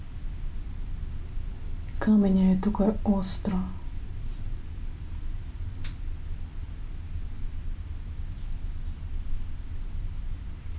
cave, Studenice, Slovenia - summer, words
Poljčane, Slovenia, 2 August 2015